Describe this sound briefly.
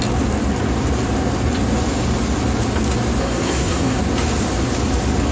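Marinated beef short ribs sizzling on the grate of a ceramic kamado grill over a steady low hum.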